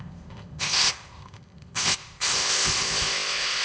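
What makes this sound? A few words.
power tool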